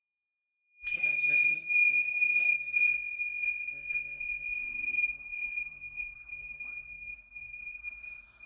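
A small bell struck once about a second in, giving a single clear high chime that rings on and fades slowly over about eight seconds.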